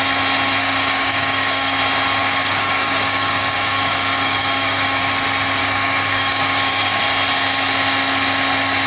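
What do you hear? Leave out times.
Hot air gun running steadily, its fan motor whirring and blowing hot air onto a freshly painted van panel.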